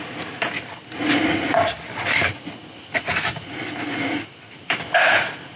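Hard model kit parts rubbing, scraping and clicking against each other as they are pushed and fitted together by hand, with a sharper knock just before five seconds in.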